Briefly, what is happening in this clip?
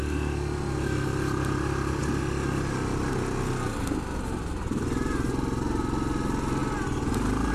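Yamaha Grizzly 700 SE quad's single-cylinder four-stroke engine running under way on an off-road track, its pitch rising and falling a few times with the throttle.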